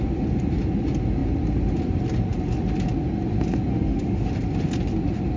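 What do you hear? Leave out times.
Jet airliner cabin noise on descent: a steady deep rumble of engines and airflow, with a whining engine tone that slowly falls in pitch.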